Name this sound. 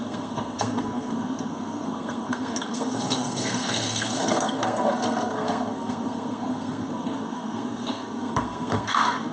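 faucet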